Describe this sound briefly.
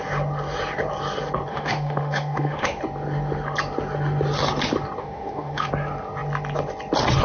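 Close-up chewing of fried fish and chips: soft crunches and wet mouth sounds.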